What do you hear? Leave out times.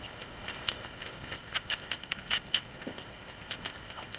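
Cooked shrimp being peeled and eaten by hand.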